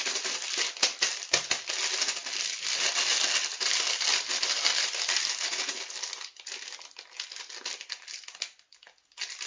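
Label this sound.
candy wrapper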